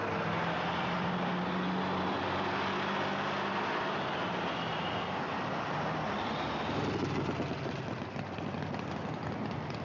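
Busy road traffic passing at close range: pickups and a flatbed semi-truck going by, with steady engine drone and tyre noise. It gets louder for a moment about seven and a half seconds in.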